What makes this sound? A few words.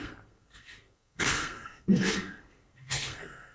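footsteps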